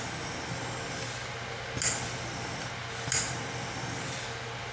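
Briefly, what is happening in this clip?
Handheld butane torch.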